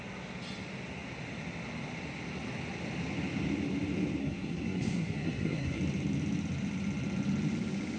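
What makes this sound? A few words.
tractor engine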